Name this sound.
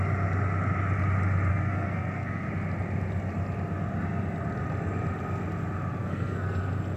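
boat motor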